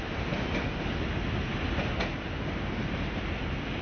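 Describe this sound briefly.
JR West 287 series electric multiple unit moving off and picking up speed.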